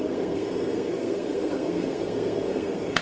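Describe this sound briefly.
Hand hammer striking hot wrought iron on an anvil, each blow ringing: a few spaced blows.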